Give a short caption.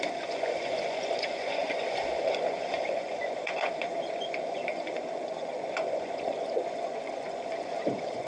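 Underwater sound picked up by a camera submerged in a swimming pool: a steady muffled hiss with scattered sharp clicks and knocks.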